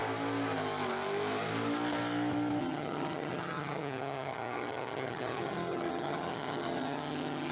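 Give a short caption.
Modified Ford Capri burnout car's engine held at high revs with its rear tyres spinning, the revs dipping and climbing again over and over, over a hiss of spinning tyres.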